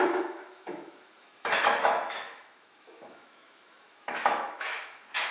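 Pool balls being set into a triangle rack, clacking against one another in a string of sharp knocks that come in bunches, re-racking the balls for straight pool.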